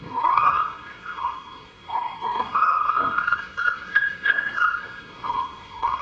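A person whistling a meandering tune, with a few faint knocks underneath.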